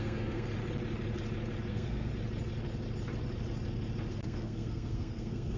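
Vehicle engine idling: a steady low rumble, with faint high ticks about twice a second.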